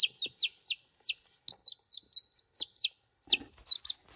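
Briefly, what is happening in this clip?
A newly hatched chicken chick peeping loudly and rapidly while it is held.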